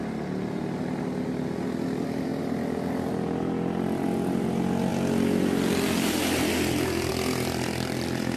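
Racing katinting longtail boat engines running flat out as two boats speed past. A rushing noise of spray swells over the engine note, loudest about five and a half to six and a half seconds in.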